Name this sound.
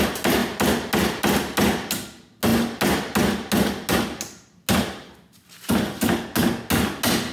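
hammer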